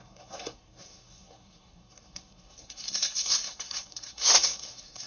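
Foil wrapper of a trading card pack crinkling as it is torn open and pulled off the cards, after a few light handling clicks. The rustle builds from past the middle and is loudest near the end.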